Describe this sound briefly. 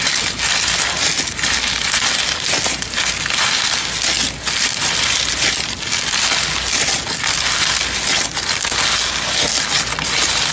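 Textured slime being squeezed, stretched and folded by hand, giving a dense, continuous crackling and crinkling.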